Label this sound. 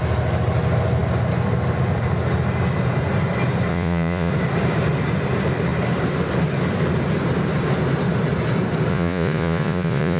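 diesel locomotive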